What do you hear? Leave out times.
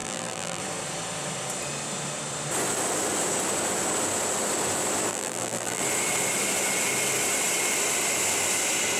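FMB Omega semi-automatic hydraulic band saw running on a solid-bar sample cut.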